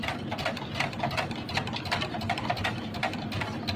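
Wire whisk beating demi-glace powder into stock in a stainless steel pan, the wires clicking against the metal sides in a quick, even rhythm of about five strokes a second.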